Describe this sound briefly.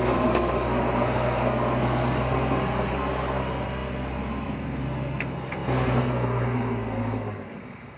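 Small electric motor and plastic gearbox of a wired remote-control toy backhoe loader running with a steady whirring hum. The pitch sags and shifts as it drives, and it cuts out briefly a few times.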